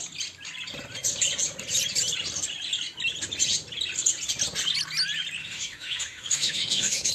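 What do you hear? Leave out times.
Budgerigars chattering: a dense, continuous run of quick high chirps and warbles.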